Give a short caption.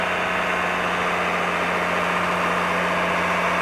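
New Holland tractor's diesel engine running at a steady, unchanging pitch as it drives over snow towing a trail-grooming tiller.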